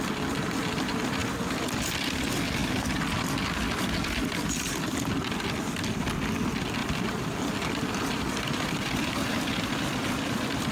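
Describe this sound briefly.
Toy Lego train running on plastic Lego track: a steady electric motor whine that wavers slightly in pitch, over wheels rattling along the track, with a few sharp clicks.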